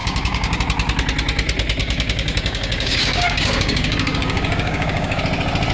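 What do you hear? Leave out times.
Tractor diesel engine running under load while pulling a disc harrow, a fast steady beat of exhaust pulses that barely changes in level.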